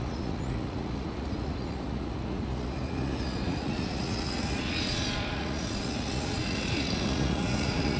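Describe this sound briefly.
Steady mechanical drone from the Stroud Brewery plant across the canal.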